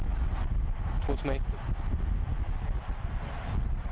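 Steady low outdoor rumble with short snatches of people's voices near the start and again about one and a half seconds in.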